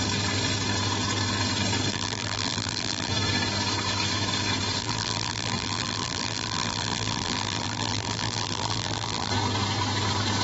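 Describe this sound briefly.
Aquarium pump running: a steady low hum under a constant hiss of moving, bubbling water.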